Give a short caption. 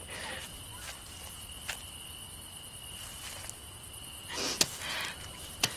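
A shovel digging into hard ground.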